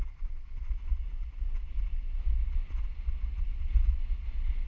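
Wind buffeting the microphone of a helmet-mounted camera on a mountain bike descent: a steady, gusting low rumble. Behind it is a hiss of tyres on a dirt trail with a few faint clicks.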